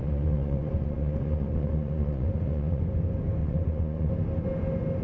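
Airbus A320 cabin noise in the climb, heard at a window seat over the wing: a steady deep rumble of engines and airflow with a constant droning tone.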